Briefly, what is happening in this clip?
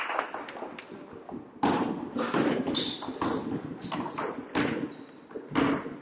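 Basketball bouncing and thudding on a wooden gym court, with short high squeaks of sneakers on the floor, echoing in the hall during play.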